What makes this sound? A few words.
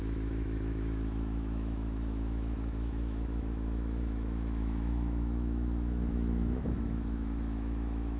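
motorcycle engine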